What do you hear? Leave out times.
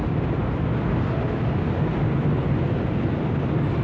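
New York City subway 7 train running along the station platform, its wheels and motors growing steadily louder.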